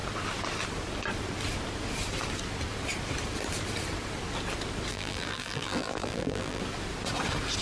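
Soft handling of an album's card cover and paper photobook: scattered light taps and clicks, then rustling as the photobook's pages are turned, in two short bursts in the second half.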